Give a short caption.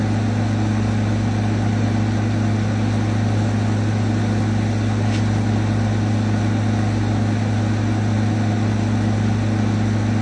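Electric dog-grooming clippers running steadily while the dog's head is trimmed, a constant low hum.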